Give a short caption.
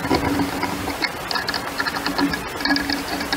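Light, irregular metal clicks and taps as a bolt and steel bracket are fitted onto a wheel hub and a wrench is handled.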